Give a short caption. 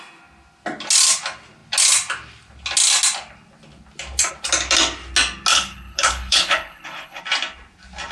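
Ratcheting wrench tightening nylon lock nuts on the mounting bolts.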